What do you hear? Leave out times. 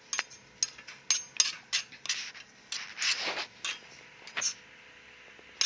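A small metal spoon stirring chopped onions and garlic in a miniature metal kadai: irregular light clinks and scrapes against the pan.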